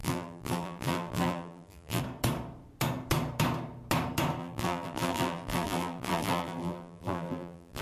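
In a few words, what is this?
hammer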